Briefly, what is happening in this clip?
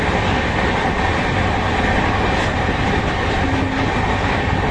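Kathgodam Shatabdi Express passenger coach running at speed along the track: a loud, steady rumble and rush of wheels on rail.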